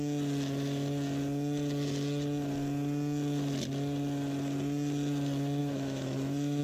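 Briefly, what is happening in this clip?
Greenworks 40V cordless string trimmer running at speed, a steady electric motor whine with the spinning line.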